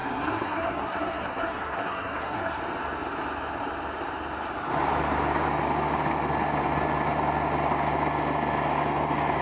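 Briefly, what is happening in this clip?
Kubota BX25 compact tractor's three-cylinder diesel engine running steadily under load, driving a PTO snowblower through heavy, wet snow.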